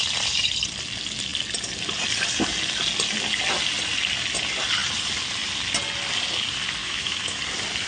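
Whole peeled potatoes frying in hot mustard oil in a metal kadai. The sizzle starts suddenly as they go into the oil and eases off slowly, with a few sharp clicks against the pan as they are added and turned with a spatula.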